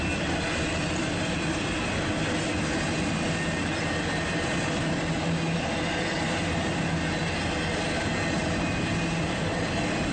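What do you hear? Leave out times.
Double-stack intermodal well cars rolling past, steel wheels running on the rail with a steady, loud rumble and clatter.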